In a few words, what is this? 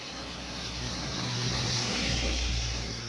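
pickup truck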